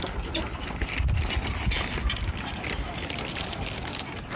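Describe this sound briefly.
Footsteps on the grated deck of a suspension walkway: irregular clicks and knocks.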